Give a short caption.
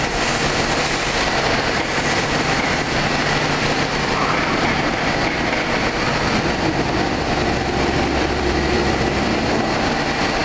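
Steady mechanical running noise of a vertical machining center with an automatic pallet changer, as a loaded pallet is drawn from the changer into the machine. Low motor hums come and go over a constant machine-shop din.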